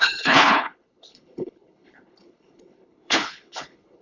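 Disposable aluminium foil pan crinkling and rattling as it is set down on a wooden cutting board. A little over three seconds in come two short crinkles, half a second apart, as chicken wings are laid into the pan.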